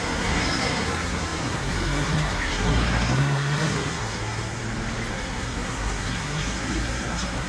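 Street traffic with motor vehicle engines running, a low hum that swells for about a second around two and a half seconds in as a vehicle comes close. A short sharp click at the very start.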